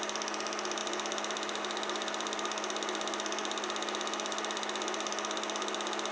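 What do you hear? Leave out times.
Film projector running with a steady motor hum and mechanical whirr that does not change.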